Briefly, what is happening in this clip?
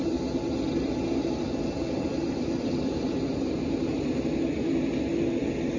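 Boeing 787-9's GE turbofan engines running steadily at taxi power, a loud even rumble with a low hum.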